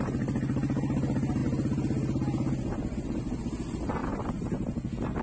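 Motorcycle engine running steadily while riding, its note easing a little about halfway through.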